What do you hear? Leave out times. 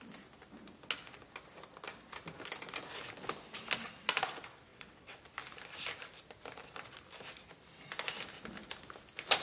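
Large sheet of chart paper being hung on a whiteboard's top rail: the paper rustles, with scattered sharp clicks and taps as it is fastened in place.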